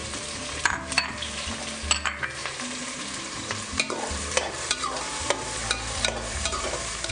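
Chopped red onions sizzling in hot oil and ghee in an aluminium pressure cooker. From about half a second in, a slotted metal spoon stirring them scrapes and clicks against the pot.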